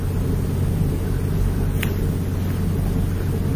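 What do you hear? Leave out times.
Steady low hum and rumble picked up by the computer's microphone.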